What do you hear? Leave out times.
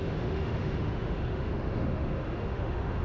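Street traffic of motorbikes heard from a moving motorbike, with a steady low rumble of wind on the microphone.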